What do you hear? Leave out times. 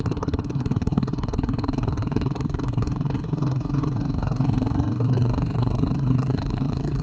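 2021 Husqvarna 701 Supermoto's single-cylinder engine running through its Wings aftermarket exhaust while the bike is ridden.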